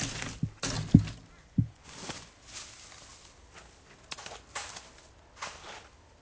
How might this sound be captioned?
Snapping small twigs gathering wood
sticks, cracking, wooden, crunch, wood, branches, crack